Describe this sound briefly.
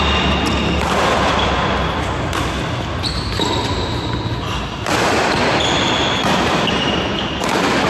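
Badminton rackets striking a shuttlecock in a fast doubles rally.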